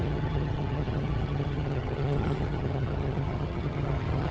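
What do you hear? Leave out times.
Mercedes-Benz O407 city bus under way, heard from on board: its diesel engine runs steadily under road rumble.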